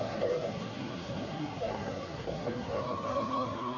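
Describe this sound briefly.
Ocean surf breaking steadily, with wind on the microphone.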